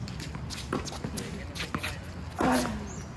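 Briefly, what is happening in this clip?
Tennis rally on a hard court.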